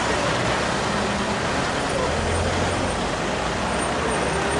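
Steady road traffic noise, a low rumble of passing vehicles, swelling briefly about halfway through.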